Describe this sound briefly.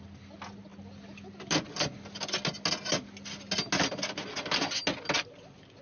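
Thin sheet-steel panels of a folding camp stove clinking and clattering as they are handled and set down, in sharp irregular knocks.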